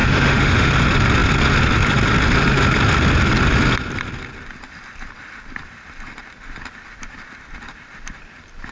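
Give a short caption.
Bass boat running at speed.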